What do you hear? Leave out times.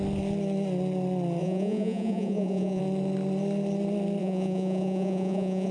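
DJI Flamewheel F330 quadcopter's four electric motors and propellers, heard up close from the camera mounted on the craft.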